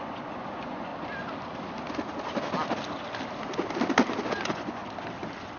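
Canada geese splashing and flapping at the water's edge: a run of irregular splashes and wingbeats in the middle, loudest about three-quarters of the way in. A few short bird calls sound over a steady outdoor background.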